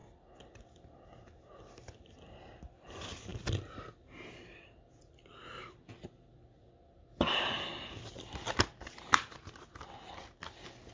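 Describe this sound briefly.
A plastic Blu-ray case being handled, closed and turned over.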